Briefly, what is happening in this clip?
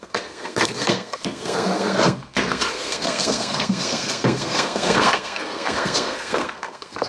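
A cardboard box being unpacked: tape slit with a knife, flaps pulled open, and packaging rustling and crackling. The parts of an airless paint sprayer are lifted out and set down on a workbench with scattered knocks and clicks.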